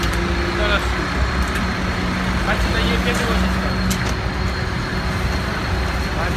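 A vehicle engine running steadily, with a low hum that fades about four seconds in, over street traffic noise and voices, with a few light metallic clicks.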